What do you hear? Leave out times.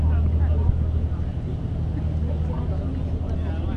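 Steady low drone of the Hakone pirate cruise ship's engine, heard from the deck, with passengers talking faintly in the background.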